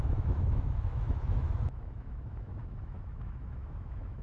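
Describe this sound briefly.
Wind buffeting the microphone of a camera on a moving car, with a steady rush of road noise.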